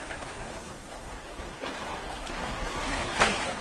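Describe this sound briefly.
Open-sea waves washing and splashing along a sailboat's hull under way, with a few sharper splashes.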